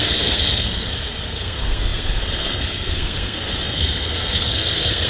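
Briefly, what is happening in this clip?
Motor scooter riding along a road: its engine running under a steady rumble of wind and road noise on the mounted camera.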